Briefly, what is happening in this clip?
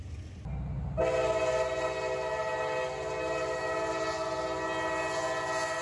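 Diesel freight locomotive air horn sounding at a grade crossing: a few short blasts.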